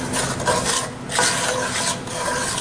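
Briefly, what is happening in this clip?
Wooden slotted spatula stirring and scraping a flour-and-oil roux around a cast-iron skillet, working the browned bits off the bottom of the pan as the flour cooks. The scraping is continuous and even.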